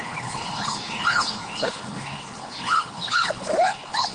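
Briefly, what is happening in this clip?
Three-week-old Beauceron puppies squeaking and whining as they jostle to nurse under their mother.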